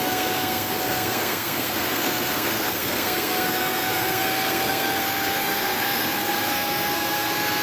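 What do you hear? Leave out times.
Electric motor spinning a 3D-printed robot-dog wheel.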